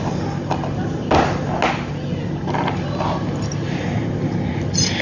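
A few sharp knocks of small hands and a baby bottle on a plastic high-chair tray, the loudest about a second in, over a low steady hum.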